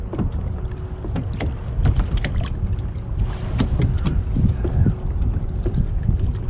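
Small clicks and knocks of fishing gear being handled in a plastic kayak, over a low rumble of wind on the microphone and water against the hull.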